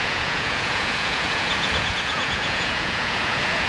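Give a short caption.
Steady outdoor background noise, like distant traffic and wind.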